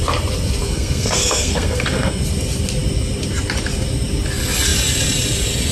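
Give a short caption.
Plastic toy trucks being handled.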